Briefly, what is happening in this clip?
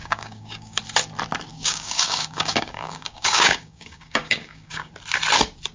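Foam-bead slime (floam) being pressed and popped out of thin plastic tubs: crinkling plastic and crackling, crunching foam beads in irregular bunches.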